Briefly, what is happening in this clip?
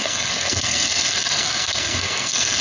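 Potato-and-onion pakoda fritters deep-frying in hot oil in a kadai.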